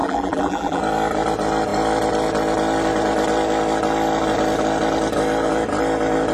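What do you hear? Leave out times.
Racing engine revved up and down several times.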